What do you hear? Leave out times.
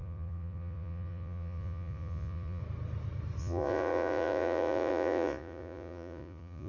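CSX freight train led by a GE ES44AC-H diesel locomotive approaching with a steady engine rumble.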